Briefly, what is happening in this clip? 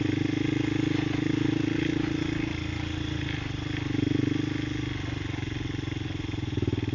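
Honda ATV's single-cylinder four-stroke engine running at low trail speed.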